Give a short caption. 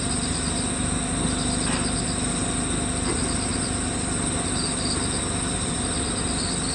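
Crickets and other insects chirping in repeated pulsed trills over a steady high insect drone.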